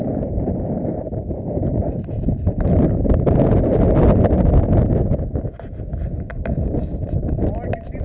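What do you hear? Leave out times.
Strong wind on the microphone during a thunderstorm.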